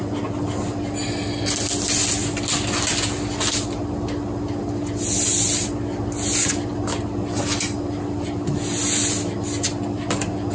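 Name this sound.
paper handling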